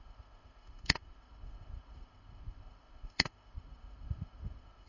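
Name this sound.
computer mouse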